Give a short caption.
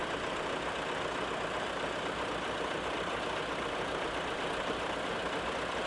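Heavy diesel engines of a mini crawler bulldozer and a stuck dump truck running steadily.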